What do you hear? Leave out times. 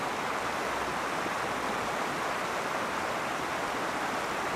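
Chehalis River floodwater rushing past a fence line and churning around debris, a steady, even rush of water.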